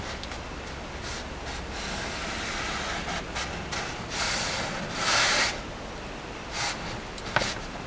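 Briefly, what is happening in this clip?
Hands rubbing and pressing new grille cloth down onto an accordion's aluminium grille while super glue sets: soft, intermittent brushing scrapes of fingers on fabric, with a few faint clicks.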